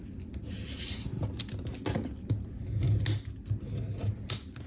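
Paper being handled and folded on a work surface: soft rustling, with several sharp clicks and taps, the loudest about two and a half seconds in.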